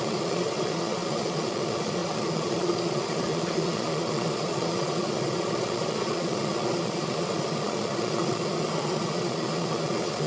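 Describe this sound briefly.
Steady background hum and hiss: an even mechanical drone that does not change, with no other events.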